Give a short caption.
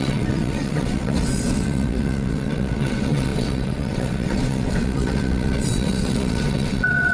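Intermodal train cars loaded with trailers rolling past a grade crossing: a steady low rumble with recurring brief high wheel squeals.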